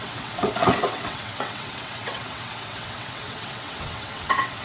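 Skin-on chicken thighs sizzling in hot oil in a pan as they brown. A few knocks of a utensil against the pan, the loudest about a second in, and a short clink near the end.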